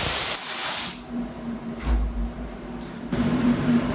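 A loud hiss for about the first second, then a steady mechanical hum with a low tone from a Haas Mini Mill 2 CNC milling machine, which sets in about three seconds in.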